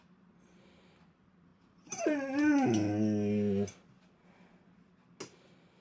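A dog whining once to beg for food at the table: a drawn-out whine of about two seconds that wavers up and down, then drops into a low grumble. A faint click near the end.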